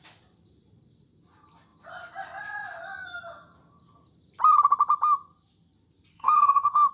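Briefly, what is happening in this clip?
Zebra dove (perkutut) cooing in a series of short, rapidly pulsed phrases.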